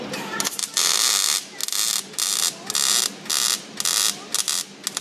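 Wire-feed welder arc crackling in a series of short bursts, about eight, starting under a second in, as the new fender apron's sheet steel is welded to the body in short stitches.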